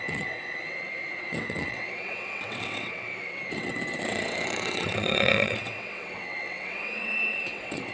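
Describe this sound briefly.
Electric hand mixer running with its beaters whipping mashed potatoes in a glass bowl: a steady motor whine that wavers slightly in pitch, with occasional knocks of the beaters against the bowl.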